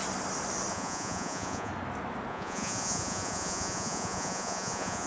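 A yo-yo spinning on its string, giving a steady high hiss. The hiss stops for about a second near the middle, when the throw ends, then starts again with the next throw.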